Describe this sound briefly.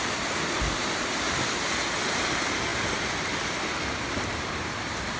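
Sea surf washing over a rocky shore, a steady rush of water, with a few short low bumps.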